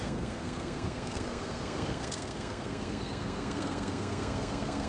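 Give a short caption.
An open-top sightseeing bus and the city traffic around it, heard from the open upper deck: a steady rush of engine and road noise.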